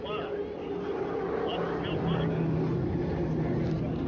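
Offshore race boat's engines droning steadily as it runs past, growing louder about halfway through. The boat is running below full power, which the onlooker puts down to its engines being in Guardian protection mode.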